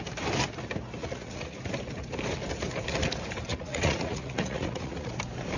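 Shopping items being handled and moved around: an irregular run of knocks, rustles and clatters over a steady low hum.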